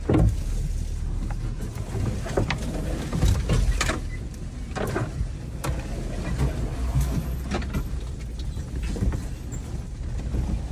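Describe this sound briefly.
A 4x4 crawling slowly along a rough wooded trail, heard from inside the cab: a steady low engine and drivetrain rumble with scattered knocks and scrapes as it jolts over the ground and brushes past branches.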